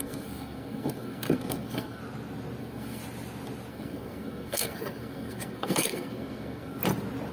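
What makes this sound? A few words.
record player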